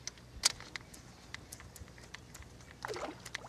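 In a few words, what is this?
fishing reel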